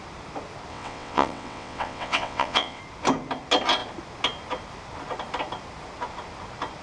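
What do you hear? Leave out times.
Bolts, nuts and washers clicking and clinking against the steel frame of a Woodland Mills HM122 sawmill as the bolts are fitted by hand.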